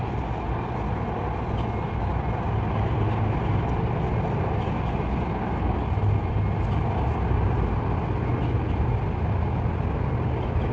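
Steady outdoor background noise with a low rumble and no distinct events, then a brief click near the end.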